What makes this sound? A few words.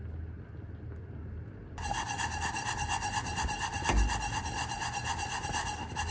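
sesame seeds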